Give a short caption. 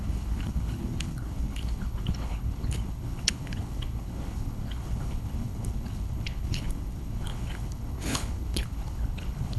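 A person chewing Twizzlers licorice candy close to the microphone: soft, wet mouth clicks scattered throughout over a low steady hum.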